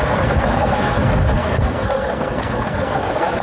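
Air-mix lottery ball machine's blower running steadily, tumbling the numbered balls, with a single knock about one and a half seconds in while a ball is blown up into the capture chamber.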